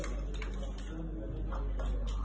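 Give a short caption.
Plastic Lego bricks clicking and clattering in a quick, irregular series as a Lego vehicle is handled and pushed, with faint voices in the background over a steady low hum.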